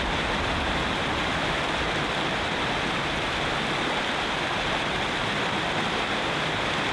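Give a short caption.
Small woodland stream cascading over rocks in a little waterfall: a steady, loud rush of water.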